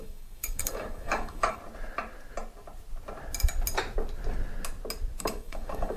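Hand tools clicking and clinking irregularly, metal on metal: a ratchet and stud puller fitted to a rusted cylinder stud in an aluminum crankcase, working it loose.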